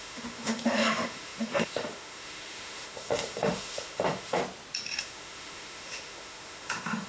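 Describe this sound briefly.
Irregular clicks, taps and short scraping as a wooden stick spreads black glue on a knife's handle scale and the knife and stick are set down and handled on a wooden workbench.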